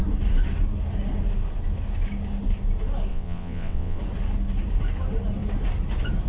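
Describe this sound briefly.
Cabin sound of an Alexander Dennis Enviro500 MMC double-decker bus on the move: a steady low engine and road rumble, with a humming drone that shifts in pitch as the bus changes speed, and occasional brief knocks and rattles from the body.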